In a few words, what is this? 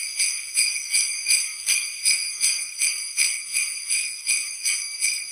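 sleigh bells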